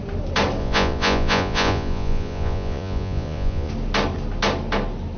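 Sharp knocks or strikes: five in quick succession, then after a pause three more, each ringing briefly, over a steady low hum.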